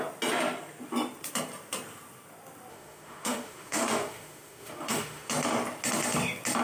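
Stainless-steel wire-mesh strainer knocking and clinking against a wok while cashews are fried in hot oil inside it. The knocks come irregularly, several close together near the end.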